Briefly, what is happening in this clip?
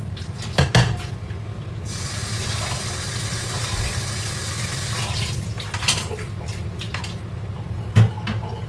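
Kitchen tap running into the sink while a pot is washed.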